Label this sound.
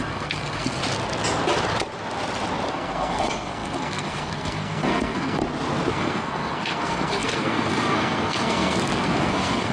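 chopping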